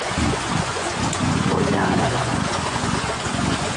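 A low, muffled voice murmuring quietly over the steady trickle of a woodland stream, with one sharp click about a second in.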